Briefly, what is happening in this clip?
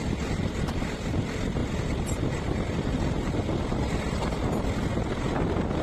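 Wind buffeting the microphone, held outside a moving passenger train, over the steady running noise of the coaches on the track, with scattered faint clicks.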